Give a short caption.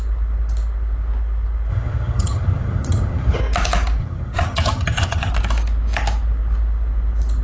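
Typing on a computer keyboard.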